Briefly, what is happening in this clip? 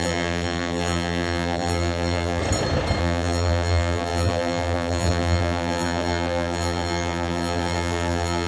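Railway level-crossing bell ringing in steady, evenly spaced strokes while the crossing barriers lower.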